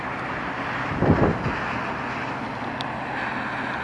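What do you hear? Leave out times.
Street traffic on a wet road: tyres hissing on the wet asphalt as a car passes, over a steady low hum.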